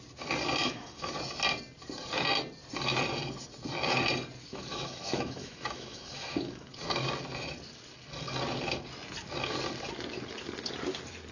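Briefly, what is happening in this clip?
A new Amtrol expansion tank being screwed by hand onto the boiler's fitting: a series of knocks and rubs as the steel tank is turned and gripped, with hot system water dripping and splashing from the fitting.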